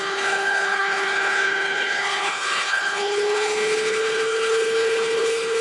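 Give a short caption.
An electric router in a router table running with a steady whine.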